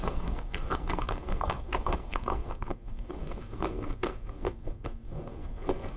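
Close-miked crunching and chewing of a mouthful of a hard black dessert bar, in a quick, irregular run of sharp crunches.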